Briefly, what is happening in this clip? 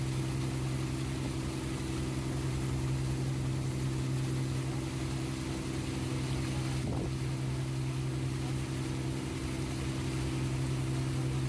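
Ferry boat's engine running steadily under way, a constant low hum with a steady rush of noise over it, heard from on board.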